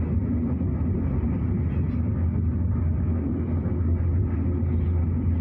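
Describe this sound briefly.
Commuter train running, a loud steady rumble with a strong low drone that neither rises nor falls.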